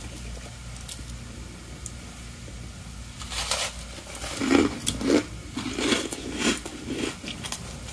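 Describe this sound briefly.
Biting and chewing chunks of soft freezer frost close to the microphone.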